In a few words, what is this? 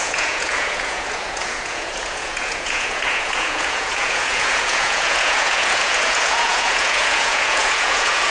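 applause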